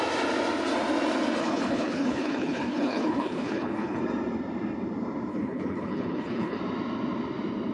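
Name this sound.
jet airliner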